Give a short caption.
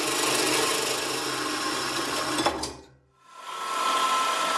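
Metal lathe turning down a metal bar with a carbide-insert cutting tool: a steady cutting hiss with a faint steady whine, in several short cuts.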